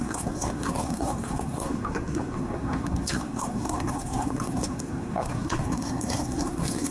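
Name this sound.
chewing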